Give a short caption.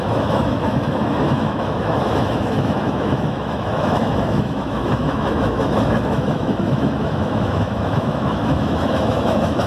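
A freight train's pipe-loaded flatcars rolling past on the track: a steady, loud noise of steel wheels on rail.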